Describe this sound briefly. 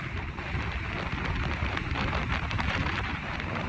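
Loud, steady rushing noise.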